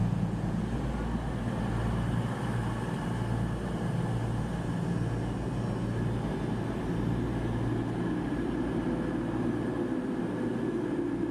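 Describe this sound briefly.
A train running at close range: a steady low drone and rumble.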